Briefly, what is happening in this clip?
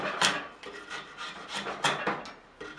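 Hand rasp and file scraping across an ash handle blank in repeated back-and-forth strokes, in runs with short pauses, as the wood is rough-shaped into a hammer handle.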